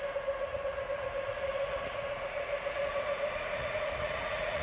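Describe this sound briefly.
EP2K passenger electric locomotive pulling away with a train. Its steady whine slowly rises in pitch and grows louder as the train gathers speed.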